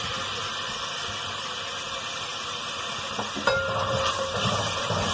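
Chopped tomatoes, onions and green chillies sizzling in hot oil in an aluminium pot, a steady hiss. From about three and a half seconds in, a spoon stirs them, clicking and scraping against the pot.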